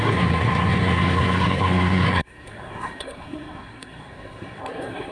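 Steady drone of a vehicle's engine heard from inside the passenger cabin, cut off abruptly about two and a half seconds in. After that, a much quieter open-air background with faint voices and a few light clicks.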